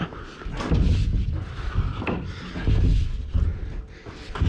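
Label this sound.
drywall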